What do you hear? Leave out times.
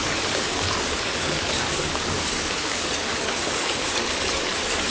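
Steady rain pattering evenly throughout.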